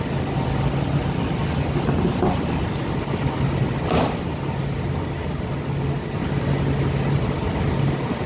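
A metal rod handled against a plastic folding camping box: a few light knocks about two seconds in, then one sharp click about four seconds in. A steady low hum runs underneath.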